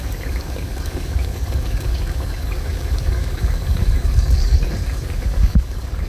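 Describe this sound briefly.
Tomato stew simmering and bubbling in a stainless steel pan, a steady noise over a low rumble.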